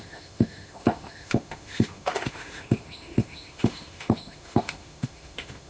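Stone pestle pounding sliced lemongrass and garlic in a heavy stone mortar for a curry paste, a steady knock a little over twice a second.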